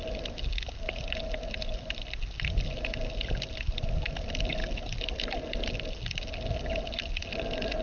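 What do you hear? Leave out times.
Underwater ambience picked up by a submerged camera in shallow reef water.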